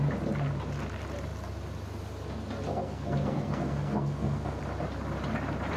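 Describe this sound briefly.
CAT hydraulic excavator's diesel engine running steadily as the machine works its bucket over a pile of rocks, with irregular clatter and scraping of stones on top.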